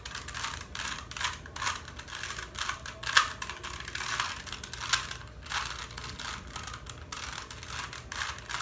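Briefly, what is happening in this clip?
Rubik's Cube layers turned by hand in quick succession.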